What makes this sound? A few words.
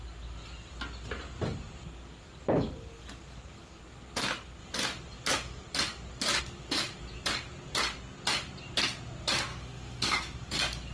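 knocking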